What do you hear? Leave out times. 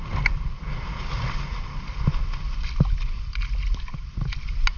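Water sloshing and splashing with scattered sharp knocks and clicks over a steady low rumble on the microphone, the sounds of wading and working through wet mud and water.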